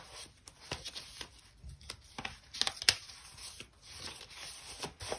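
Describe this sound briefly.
Sheets of paper rustling and flicking as a hand leafs through a stack of patterned craft papers and magazine pages.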